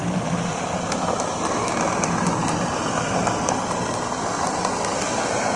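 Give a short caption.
N-gauge model train running on plastic track: a continuous whirring, rattling run of motor and wheels.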